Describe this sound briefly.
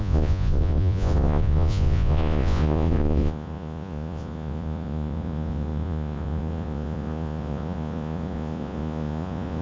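A ute being driven, heard from inside the cab: a steady low engine and road rumble.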